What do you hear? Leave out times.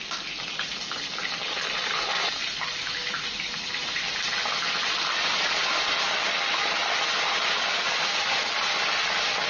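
Oil sizzling steadily in a frying pan on a gas hob.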